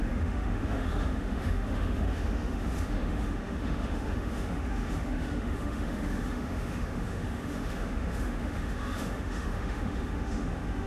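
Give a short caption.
Market-Frankford Line elevated train running on its track, heard from inside the car.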